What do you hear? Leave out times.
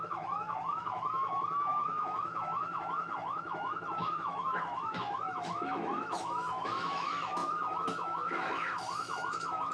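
Two emergency-vehicle sirens sounding together.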